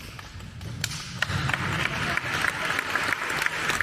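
Audience applause starting up and building, individual claps thickening into steady clapping from about a second in.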